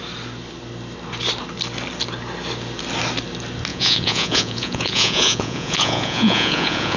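A person takes a bite of a slice of homemade pizza covered in ranch and chews it, the crisp crust crunching in scattered, irregular bites.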